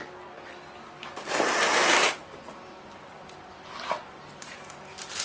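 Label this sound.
fibreglass cloth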